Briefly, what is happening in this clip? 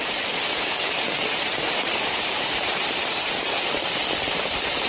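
Heavy rain falling steadily, a continuous even hiss.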